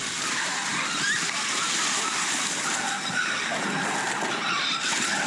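Large wooden bone-cage prop with stuntmen inside tumbling down a dirt slope through undergrowth: a steady rushing, crackling noise that starts just after the beginning and does not let up.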